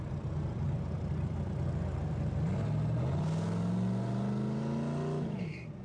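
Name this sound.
car engine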